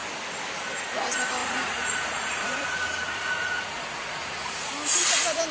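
City-centre road traffic heard from above, with the low steady hum of a bus engine running. A short hiss comes near the end.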